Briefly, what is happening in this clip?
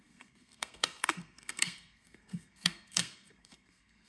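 Sharp plastic clicks and snaps, irregular and about nine or ten of them, as opening tools are worked around the edge of a Samsung Galaxy A23's heated back cover to pry it off.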